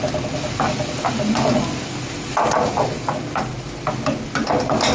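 Food sizzling in a frying pan while a utensil stirs it, with irregular scrapes and knocks of the utensil against the pan over a steady hiss.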